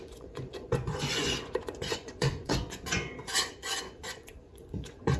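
Metal spoon stirring thick curry paste and coconut milk in a stainless steel pot, scraping along the bottom and sides with irregular scrapes and light knocks.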